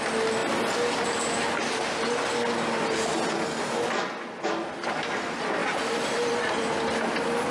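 CAT 336F long-front demolition excavator working, its C9.3 diesel and hydraulics giving a steady hum. Over it come crunching and cracking as the demolition jaws bite into the concrete slab and rubble falls, with a brief lull about halfway through.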